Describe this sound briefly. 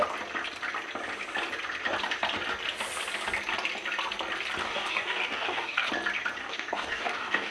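Chicken deep-frying in hot oil in a steel pan: a steady crackling sizzle.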